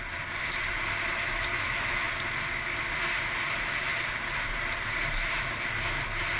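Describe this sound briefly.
Off-road motorcycle engine running under way on a rough, rocky dirt trail, heard from a helmet-mounted camera with wind rushing over the microphone.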